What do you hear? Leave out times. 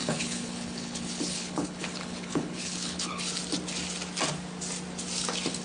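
Fingers stirring and pressing small foam beads into slime in a glass bowl: a crackly rustle of the beads with many scattered sharp clicks, over a steady low hum.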